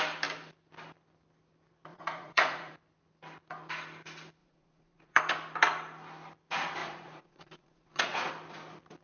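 Dishes being set down and moved about on a plastic serving tray: a glass tumbler and small bowls knocking and clattering, about half a dozen separate knocks, over a faint steady low hum.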